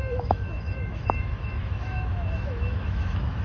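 Steady low outdoor rumble with faint far-off voices, and two sharp clicks in the first second and a half.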